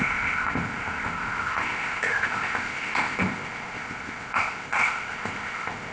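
Slotted metal spoon clicking and scraping against a stainless steel pot while stirring chunks of eggplant in a thick sauce: irregular sharp clicks every second or so, the loudest about four and a half seconds in, over a faint steady hiss.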